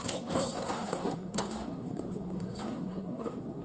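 Lay's potato chips crunching as they are chewed: a quick run of crisp crackles in the first second and a half, then a few scattered crunches.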